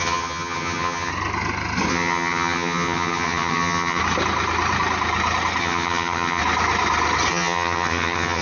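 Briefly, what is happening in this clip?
Swaraj 855 FE tractor's three-cylinder diesel engine running as the tractor drives.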